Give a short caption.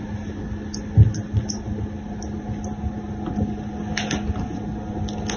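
Latex-gloved fingers tapping a laptop keyboard: faint, irregular key clicks, a few in quick succession, over a steady low hum.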